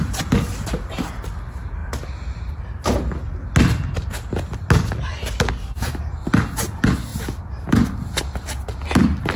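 Basketball bouncing on an asphalt driveway as it is dribbled: a string of sharp thuds at an uneven pace, with a pause of a couple of seconds near the start.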